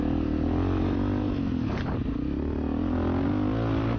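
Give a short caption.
Honda CRF250F dirt bike's single-cylinder four-stroke engine running hard on a dirt track, close to the handlebars. Its pitch rises and falls repeatedly as the rider throttles and shifts.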